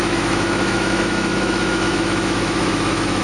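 John Deere tractor's diesel engine running steadily, heard from inside the cab.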